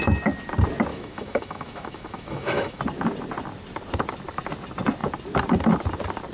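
Clicks and taps of a large steel vernier caliper being slid and closed onto a steel ball joint separator fork. The first click is the loudest and rings briefly like struck metal, followed by lighter, irregular ticks and scrapes.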